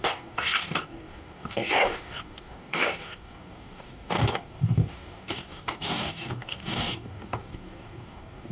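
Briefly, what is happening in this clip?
Plastic spatula scraping thick cream-cheese filling from a plastic jug and spreading it in a paper-lined cake pan: a run of short, irregular soft scrapes and rustles.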